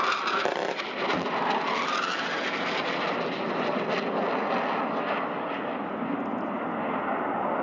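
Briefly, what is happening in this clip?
Military jet flying low past, its engine noise loud and continuous, with a sweeping rise and fall in tone as it passes.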